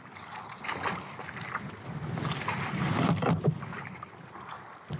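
Wind and choppy sea around a small outrigger fishing boat, with a cluster of knocks and clatter from the fisherman's handling on deck about three seconds in.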